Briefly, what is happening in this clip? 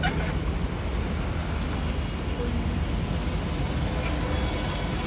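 Steady road traffic noise, a constant low rumble with no clear single event.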